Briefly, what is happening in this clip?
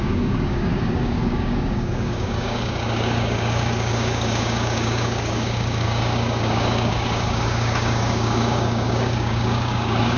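Kirovets K-700 tractor's YaMZ-238 V8 diesel, freshly repaired after the winter, running steadily under load while pulling a cultivator, heard from inside the cab.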